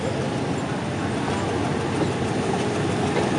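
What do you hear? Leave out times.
Alsthom diesel-electric locomotive's engine running steadily at a low, even throttle, a constant hum with no change in pace.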